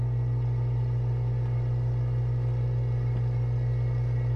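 Vacuum pump running with a steady low hum, pumping air out of the chamber.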